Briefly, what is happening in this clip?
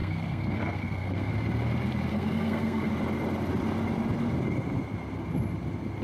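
Terex 860 backhoe loader's diesel engine running, its revs rising and falling several times as it works.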